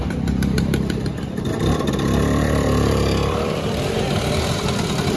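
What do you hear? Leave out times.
Classic two-stroke scooters riding past one after another, each engine rising and falling in pitch as it passes.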